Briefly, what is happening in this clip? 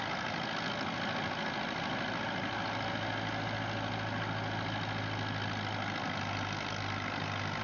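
Belarus 510 tractor's four-cylinder diesel engine running steadily under load as it drives a wheat thresher, with the thresher running alongside as a dense, even machine noise.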